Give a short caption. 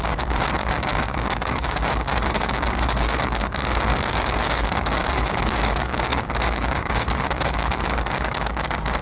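Steady rushing wind and road noise on a moving action camera's microphone while cycling on asphalt, with a deep rumble underneath and small irregular knocks.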